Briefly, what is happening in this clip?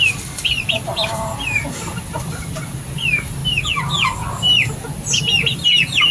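Native chickens clucking now and then, with a dense run of short, high chirps and peeps throughout.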